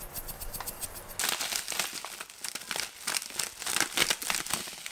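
Chicken powder seasoning shaken from a small container over a pot of chicken broth: a fine, dense crackle of tiny ticks, sparse at first and much thicker from about one and a half seconds in.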